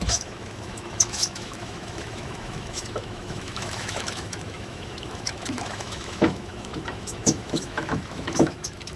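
Steady low rumble of a boat's twin Suzuki outboard motors running under wind and water noise, with several sharp knocks and clatters of gear on the boat, most of them in the second half.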